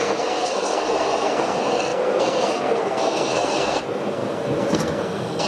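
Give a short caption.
O gauge model trains running past on layout track, with a steady clatter of metal wheels over the rails and rail joints.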